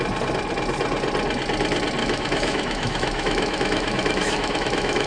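Boat's outboard motor running steadily at low trolling speed, a fast even engine beat with no change in pitch.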